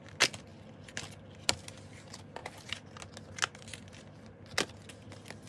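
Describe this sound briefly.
Clear plastic photocard sleeves and pocket pages being handled: cards slid in and out, the plastic crinkling and rustling, with many sharp small clicks and taps.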